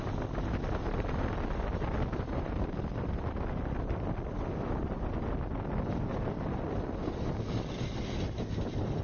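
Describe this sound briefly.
Motorcycle on the move with heavy wind rushing over the microphone, the engine buried under the wind noise.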